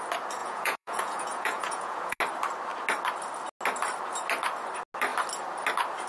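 Table tennis ball bouncing in a rally: a quick, irregular series of sharp clicks, two or three a second.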